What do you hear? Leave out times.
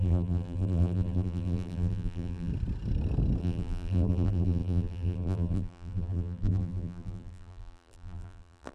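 Mountain bike rolling down a dry dirt trail: tyre and trail noise with the bike rattling and sharp clicks.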